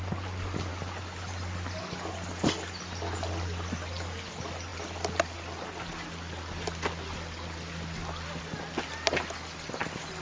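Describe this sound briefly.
Outdoor ambience on a forest trail.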